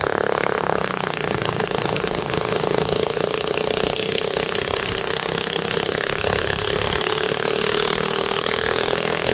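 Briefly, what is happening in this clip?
Go-kart engine running at racing revs.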